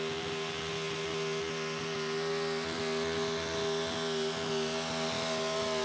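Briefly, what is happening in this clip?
Pro Stock 4x4 pulling truck's big-block V8, limited to 510 cubic inches and a single four-barrel carburetor, revving up at the line.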